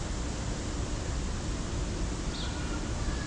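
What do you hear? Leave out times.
A steady rushing outdoor noise.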